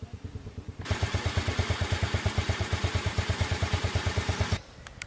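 An engine running with a steady, rapid pulse of about ten beats a second. About a second in it suddenly becomes much louder, then cuts off abruptly near the end.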